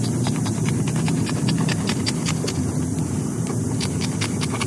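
Scissors snipping up the belly scales of a dead cottonmouth: a quick, irregular run of small sharp clicks, several a second, over a steady low background noise.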